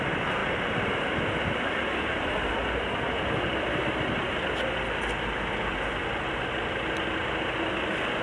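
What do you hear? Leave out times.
Steady street din with vehicle engines running.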